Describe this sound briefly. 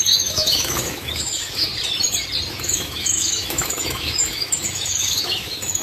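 A group of young parrot finches in a wire cage twittering with many high chirps, and a few short whistled notes early on. Wings flutter as birds fly between perches.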